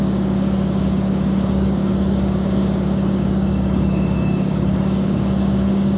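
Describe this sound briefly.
North American T-6 Texan's Pratt & Whitney R-1340 radial engine and propeller droning steadily at cruise power, heard from inside the cockpit, with the constant rush of air over the canopy.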